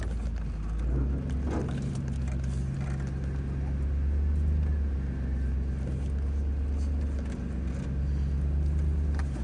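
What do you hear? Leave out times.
1997 Land Rover Defender 90's V8 engine running at low speed, heard from inside the cab, its pitch stepping up and down as the truck creeps over rough dirt, with scattered clicks and rattles.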